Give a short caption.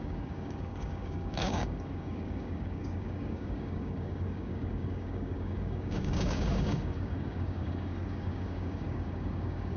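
Steady low rumble of a car driving on a smooth multi-lane road, heard from inside the cabin: engine and tyre noise.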